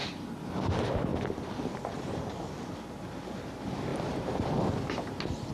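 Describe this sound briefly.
Chalk tapping and scraping on a blackboard as a formula is written.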